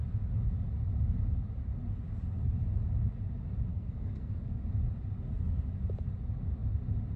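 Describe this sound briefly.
Kubota compact tractor's diesel engine running with a steady low rumble.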